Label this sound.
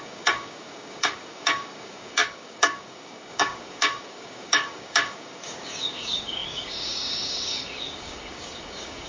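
clock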